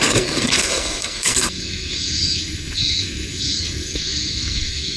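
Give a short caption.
Gloved hands handling the steel parts of a folding fire pit: scrapes, rustles and light metallic clinks as rods and plates are fitted together.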